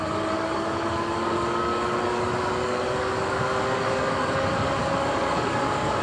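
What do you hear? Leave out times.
Sur-Ron X electric dirt bike's motor whining and rising slowly in pitch as it accelerates hard toward its stock top speed of about 46 mph, over a growing rush of wind and road noise.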